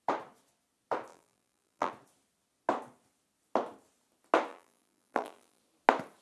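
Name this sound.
high heels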